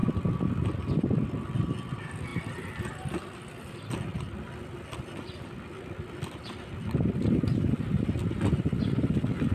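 Wind buffeting the microphone as a BMX bike is ridden down a concrete street, a fluttering rush that eases off in the middle and picks up again about seven seconds in.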